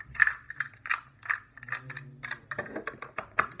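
Plastic LEGO bricks clicking and snapping as a brick section is pressed onto a build and the model is handled: a rapid, irregular run of sharp clicks, the loudest about half a second in.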